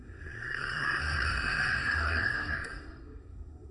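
Vape draw on an e-cigarette box mod with an Innokin iSub Apex tank: one long, steady hiss of air pulled through the tank's airflow, lasting about three seconds, then fading.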